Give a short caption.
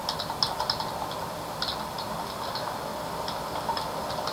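Computer keyboard typing: a run of light, irregular key clicks.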